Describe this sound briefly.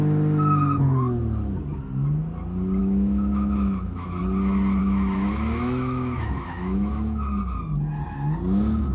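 Drift car engine revving up and down over and over as the throttle is worked through a drift, with tyres squealing and skidding.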